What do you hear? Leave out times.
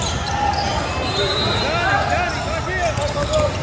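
A basketball game in a large indoor hall: a ball bouncing on the hardwood court in short knocks, with sneakers and the voices of players and spectators calling out across the hall.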